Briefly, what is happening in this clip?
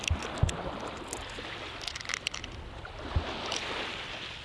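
Wind buffeting the microphone over steady surf, with scattered sharp clicks and crackles as fingers pry open a small shell to get at the meat inside.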